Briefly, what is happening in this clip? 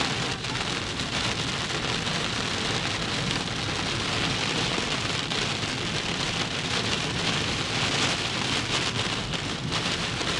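Heavy rain beating on a car's roof and windshield, heard from inside the cabin as a steady, dense hiss.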